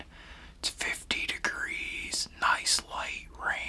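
A man whispering, in short phrases with brief pauses.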